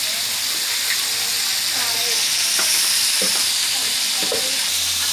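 Small whole fish deep-frying in hot oil in an aluminium wok, a steady sizzle with a few sharp clicks.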